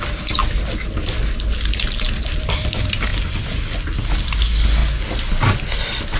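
Wet clay squelching under a potter's hands on a spinning potter's wheel, over a steady low rumble. A sharp knock comes near the end.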